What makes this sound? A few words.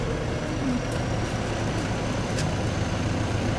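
truck engine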